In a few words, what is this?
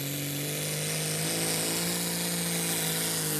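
diesel truck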